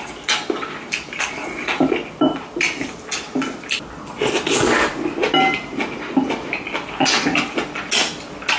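Close-up eating sounds: chopsticks clicking against a ceramic plate and bowls, with wet mouth noises of eating and one louder slurp about four and a half seconds in.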